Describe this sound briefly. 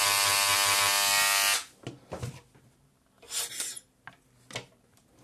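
Pen-style fossil-preparation scribe buzzing steadily with a high hiss as its needle tip chips shale matrix away from a trilobite.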